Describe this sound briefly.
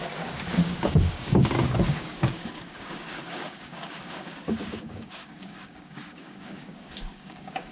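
Hands working at the oil filter of a stopped marine diesel engine, making irregular knocks and clicks.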